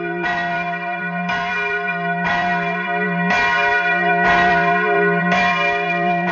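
Church bell ringing, struck about once a second, each stroke's deep hum and higher overtones ringing on into the next.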